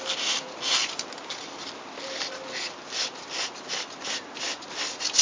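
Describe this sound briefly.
A transmission shaft rubbed clean by hand in quick back-and-forth strokes, a dry scratchy hiss, readying it so the seal can slide over without damage.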